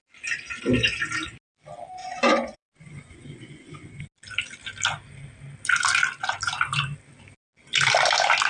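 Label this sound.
pouring liquid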